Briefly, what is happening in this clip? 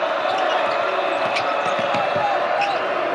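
Basketball game sound: a ball dribbled on a hardwood court and sneakers squeaking, over a steady arena crowd.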